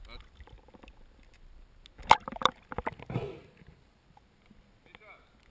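Handling knocks on a kayak, two sharp ones about half a second apart near the middle, with brief muffled voices around them.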